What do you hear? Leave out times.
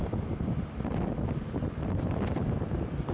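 Strong wind buffeting the microphone, a loud rumbling noise that surges and dips unevenly.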